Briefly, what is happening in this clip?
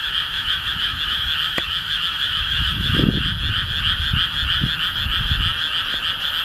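Frogs calling in a chorus of pulsed croaks that runs throughout.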